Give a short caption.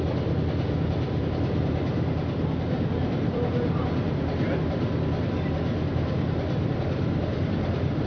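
German U-boat diesel engines running steadily: a dense, even low rumble with a fast regular beat.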